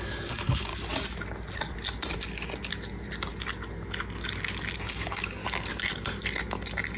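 Shiba Inu eating dry kibble from a bowl: scattered, irregular crunches and clicks.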